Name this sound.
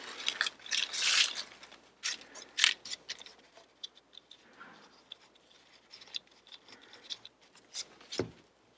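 dry leaves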